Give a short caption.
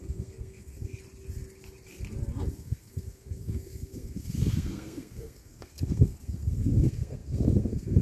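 Puppies play-growling and grunting as they wrestle, in irregular low bursts.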